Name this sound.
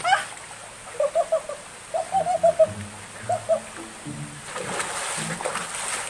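water splash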